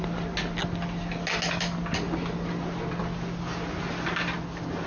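Scattered light clicks and knocks, with a quick cluster about one and a half seconds in, over a steady low hum.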